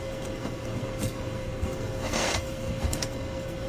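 Trading cards being handled on a desk: a few faint clicks and one brief rustle of cards sliding a little past halfway, over a steady faint hum.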